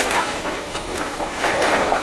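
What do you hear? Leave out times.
Steady rush of river water with light sloshing and small splashes around people kneeling in the shallows.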